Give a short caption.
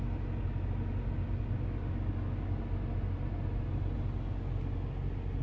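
Steady low hum with a faint hiss inside the cabin of a 2017 Mitsubishi Outlander, its ignition on and climate fan running.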